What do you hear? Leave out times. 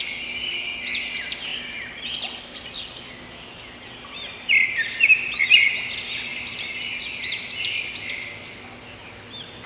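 A songbird singing.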